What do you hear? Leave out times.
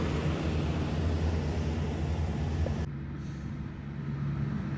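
Heavy diesel trucks passing on a highway one after another: a deep engine drone and tyre noise that grow louder as each truck approaches, with sudden changes where one passing cuts to the next.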